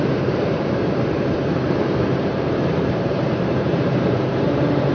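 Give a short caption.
Steady road and engine noise inside a Ford car's cabin moving at highway speed.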